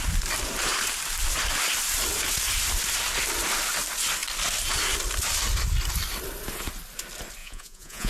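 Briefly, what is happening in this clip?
A climber breathing hard while stabbing ice axe picks and kicking steps into soft snow.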